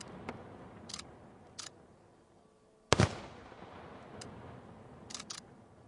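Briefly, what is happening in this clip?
Aerial firework shells bursting.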